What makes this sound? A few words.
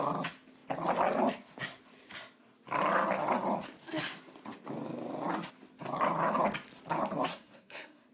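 dog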